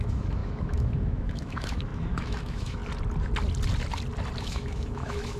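Water sloshing and splashing in shallow lake water, with many small, sharp splashes and drips scattered through it over a steady low rumble.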